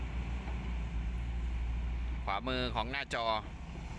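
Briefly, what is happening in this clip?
Crawler excavators' diesel engines running with a steady low drone while they dig in mud.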